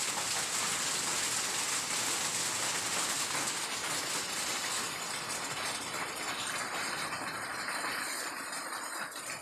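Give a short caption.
Heavy rain mixed with hail pelting paved ground, a dense steady hiss.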